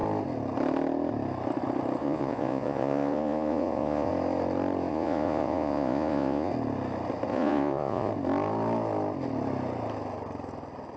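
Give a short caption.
Quad (ATV) engine running under way, revving up and easing off several times.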